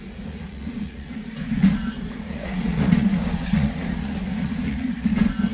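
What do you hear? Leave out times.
Intelino smart train, a battery-powered toy train, set down on its plastic track with a click.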